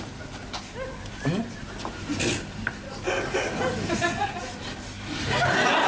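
Scattered studio-audience chuckles and faint murmuring, swelling into loud audience laughter right at the end.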